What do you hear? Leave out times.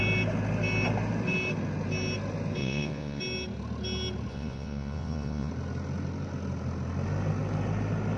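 Diesel engine of a TATA backhoe loader running under load.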